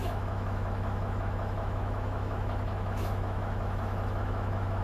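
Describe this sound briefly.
Peterbilt semi truck's diesel engine idling steadily with a low hum.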